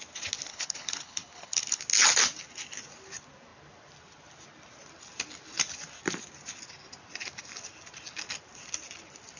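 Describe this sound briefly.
Hook-and-loop (Velcro) fastener on a black camera mounting strap being ripped apart several times in short rasping tears.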